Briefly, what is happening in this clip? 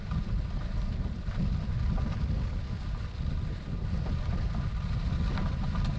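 Wind buffeting the microphone of a camera moving along a gravel dirt road, a steady, heavy low rumble, with faint clicks and rattles from the rough road surface.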